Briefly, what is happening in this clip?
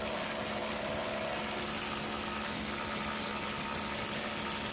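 Harbor Freight compact air needle scaler running steadily, its needles hammering rust scale off steel.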